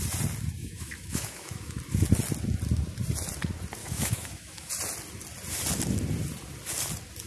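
Footsteps crunching through dry leaf litter and grass, a step about every half second to a second, with a low rumble under them.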